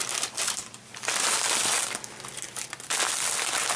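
Small paper bag crinkling and rustling as it is handled and opened, in three spells of about a second each.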